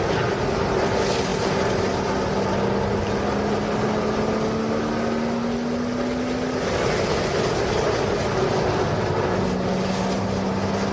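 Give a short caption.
Porsche engine heard from inside the car on a racetrack lap, its pitch climbing slowly under throttle and dropping back at a few gear changes, over heavy wind and tyre noise.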